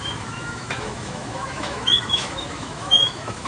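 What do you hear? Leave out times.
A small bird chirping.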